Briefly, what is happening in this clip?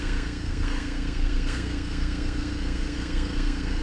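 Honda 400EX quad's four-stroke single-cylinder engine running under riding load, heard from the rider's helmet, with wind and rattling over rough ground.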